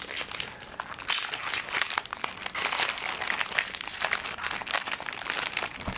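Foil Magic: The Gathering booster pack wrapper crinkling and crackling as it is opened and handled, a dense run of small crackles.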